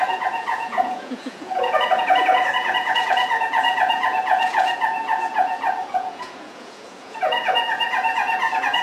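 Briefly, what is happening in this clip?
A man's high falsetto voice wailing without accompaniment in five bursts.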